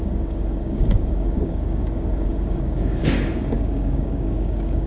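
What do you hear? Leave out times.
A car's engine running with a steady low rumble, heard from inside the cabin as it waits and draws up in a car wash bay.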